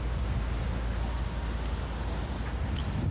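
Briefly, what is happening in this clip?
Street traffic.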